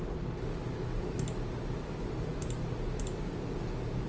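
A computer mouse clicking a few times, faint and sharp, over quiet room tone.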